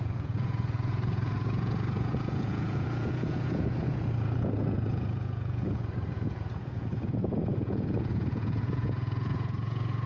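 Motorcycle engine running steadily while riding, heard from on the bike, with a brief dip in level a little past halfway.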